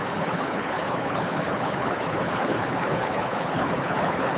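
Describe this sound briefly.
Steady heavy rain falling: a dense, even hiss with scattered small drop ticks.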